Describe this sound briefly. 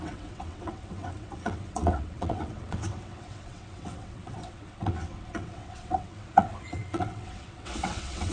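Black plastic spatula stirring sautéed meat in a metal saucepan, scraping and knocking against the pan over a sizzle of frying.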